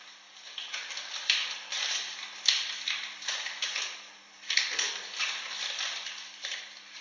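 Irregular light taps and clicks with rustling, from small objects being handled on a desk, the sharpest clicks about one and a half, two and a half and four and a half seconds in.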